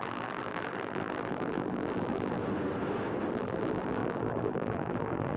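Loud, steady jet noise from an F-16 fighter's engine as the jet flies past overhead. The hiss thins out near the end as the jet moves away.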